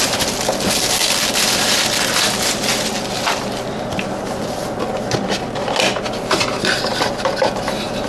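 Clear plastic shrink-wrap crinkling and crackling as it is pulled off a cardboard retail box, followed by quieter handling of the box, with one sharp click about five and a half seconds in.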